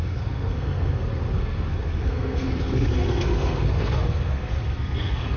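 Low, steady rumble of a vehicle engine running, growing a little louder about three seconds in.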